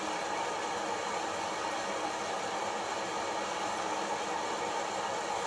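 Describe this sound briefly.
Kaffelogic fluid-bed coffee roaster running mid-roast: its hot-air fan blows steadily while coffee beans rattle and tumble in the clear roasting chamber.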